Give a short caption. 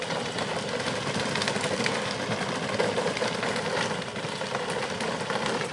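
Children's battery-powered ride-on quad driving along a gravel path: its electric motors and gearboxes whir steadily while the plastic wheels crunch over the gravel.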